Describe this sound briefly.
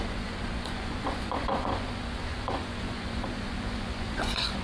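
Metal spoon scraping and clinking lightly against a ceramic plate while spreading mashed potato filling on bread: a few scattered soft clicks and scrapes.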